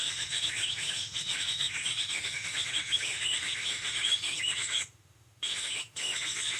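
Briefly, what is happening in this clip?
Dense, continuous chirping and twittering of many small birds over a steady low hum, as from a bird-lure call played through a small speaker to draw birds to lime sticks.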